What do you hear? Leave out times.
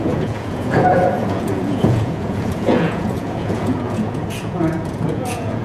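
A horse's hooves on the sand footing of an arena as it moves in collected strides: soft, irregular thuds, with a few words from a man's voice.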